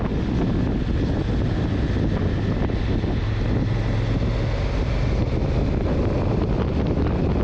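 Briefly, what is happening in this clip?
Steady, heavy wind noise buffeting the microphone of a handlebar-mounted camera while riding at speed, with a faint engine hum underneath.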